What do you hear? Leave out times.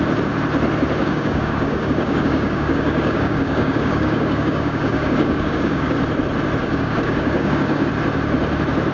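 A boat engine running steadily: a constant low hum under an even rushing noise, with no change in speed.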